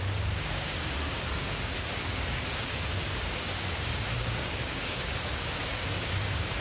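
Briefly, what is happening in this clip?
Fountain water falling steadily down a tiled stepped cascade, with an uneven low rumble underneath.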